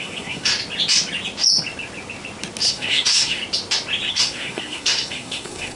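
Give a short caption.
Budgerigar chattering close to the microphone: a soft, continuous warble with many short, sharp chirps and clicks scattered through it.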